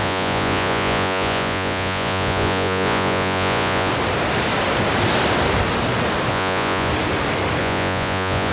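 Strong sea surf: waves breaking on a beach in a loud, steady rushing wash.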